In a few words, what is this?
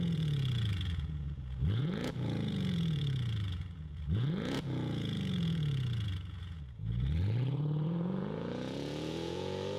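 car exhaust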